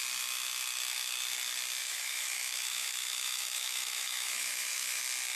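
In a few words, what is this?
hair clippers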